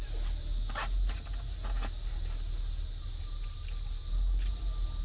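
Low rumble throughout, with a few light clicks and rustles as a plastic multi-hole cable gland is worked over wires in gloved hands.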